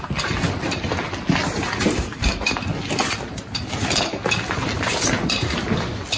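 Footsteps and scuffs on a concrete floor strewn with debris, heard as irregular light clicks and knocks.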